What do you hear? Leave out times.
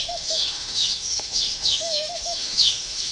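Many small birds chirping continuously.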